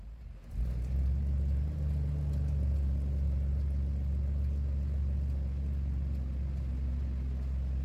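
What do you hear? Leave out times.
Bentley Continental GT's 6.0-litre twin-turbocharged W12 engine starting up.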